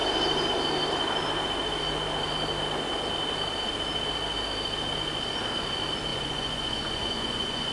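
Steady evening insect chorus: one constant high-pitched whine over an even hiss.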